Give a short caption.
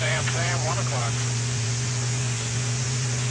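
Steady loud hum and hiss of a B-52 crew's onboard flight recording.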